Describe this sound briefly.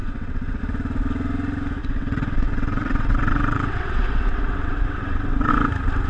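Off-road motorcycle engine running, heard close up from on board.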